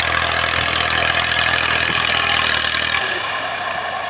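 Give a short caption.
Tractor's diesel engine running as it pulls a plough through the field.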